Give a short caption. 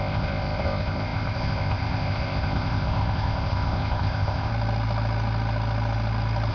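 JCB 3DX backhoe loader's diesel engine running steadily as the backhoe arm digs and lifts.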